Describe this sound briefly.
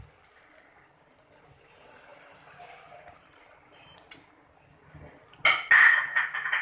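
Thin rava dosa batter sizzling faintly on a hot non-stick pan while a metal ladle spreads it, with soft scrapes and clinks of the ladle on the pan.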